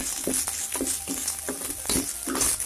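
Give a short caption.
Metal ladle stirring moong dal as it fries in ghee in a pressure cooker, with repeated scrapes of metal on the pan's base and the grains rattling. The dal is being roasted until golden brown.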